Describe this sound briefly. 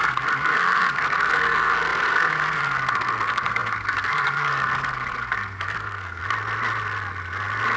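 Off-road race car's engine heard from inside the cockpit, its note rising and falling as the driver accelerates and lifts off.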